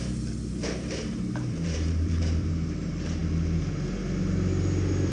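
Engine of a medium-duty flatbed delivery truck running as the truck drives slowly up a gravel alley. Its note rises about one and a half seconds in and eases off again about two seconds later.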